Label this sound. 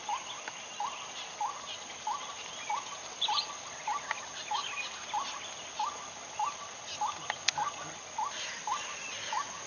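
animal calls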